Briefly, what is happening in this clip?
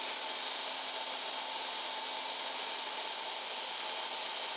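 Bosch 1273DVS belt sander running at a steady pitch, with a high whine over the belt noise.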